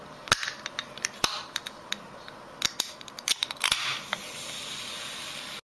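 Aluminium soda can's pull tab clicking again and again, sharp irregular clicks as fingers flick and pry at it, then a hiss about three and a half seconds in as the can's seal breaks and the cola fizzes.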